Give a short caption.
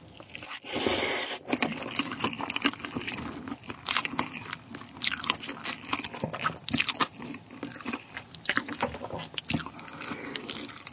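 Close-miked eating sounds: chewing and slurping of spicy cold buckwheat noodles, with many irregular wet mouth clicks and smacks.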